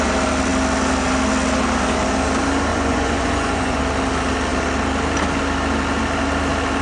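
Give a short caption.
Diesel engine of a Hyundai Robex 1300W wheeled excavator running steadily as it works.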